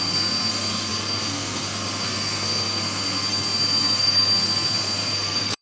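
2000 W LED snow machine running, its blower sending out a steady rushing noise with a low hum and a constant high whine over it; the sound cuts off suddenly near the end.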